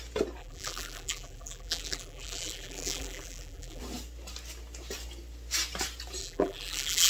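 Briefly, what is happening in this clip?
Chopsticks clicking and tapping against takeout bowls during a meal of jjolmyeon and tteokbokki, in scattered short taps, with some chewing, over a steady low hum.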